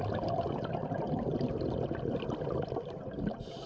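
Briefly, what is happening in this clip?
A scuba diver breathing through a regulator underwater.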